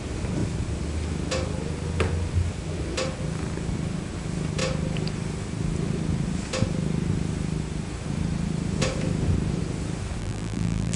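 Elderly tabby cat purring contentedly while being stroked: a low, steady purr in stretches of a second or two with short breaks between breaths. A few sharp clicks come at irregular intervals over it.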